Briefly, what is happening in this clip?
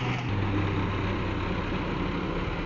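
Massey Ferguson 385 diesel tractor running under load, driving a Celmak stationary silage chopper as green corn stalks are fed in, with the whir and hiss of chopped forage blown up the spout.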